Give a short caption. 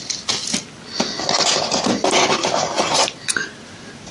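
Plastic bubble wrap crinkling and crackling as it is handled and pulled off a smartphone.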